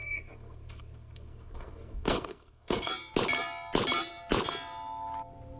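A shot timer beeps once, then a pistol fires five quick shots about half a second apart at steel plates, which clang and keep ringing after the hits.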